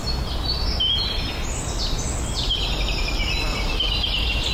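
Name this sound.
birds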